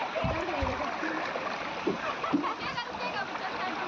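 Water splashing and spraying steadily, with people's voices shouting and chattering over it. Two low thumps come about half a second in.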